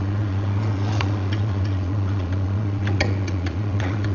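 Light, scattered metallic clicks and ticks of screws being fitted by hand into an induction motor's casing, the sharpest about three seconds in, over a steady low hum.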